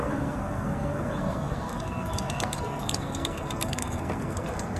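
Metal ID tags on a small dog's collar jingling, a flurry of light clinks from about two seconds in, over steady outdoor background noise.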